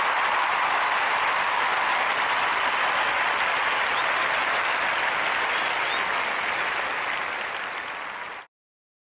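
Applause, a steady clapping that gradually fades and then cuts off abruptly about eight and a half seconds in.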